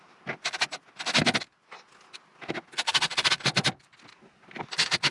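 Cordless drill driving roofing screws into an RV roof vent's trim, in four short bursts of whirring, the longest about a second, with pauses between screws.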